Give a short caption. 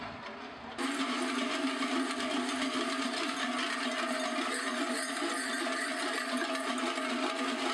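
Many large cowbells (cencerros) worn by masquerade dancers, clanging together in a dense continuous jangle.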